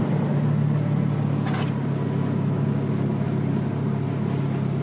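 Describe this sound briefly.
Subaru WRX's turbocharged flat-four engine heard from inside the cabin while driving.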